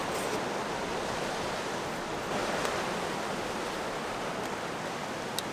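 Sea surf washing in among shoreline rocks: a steady rushing noise that swells slightly about two seconds in.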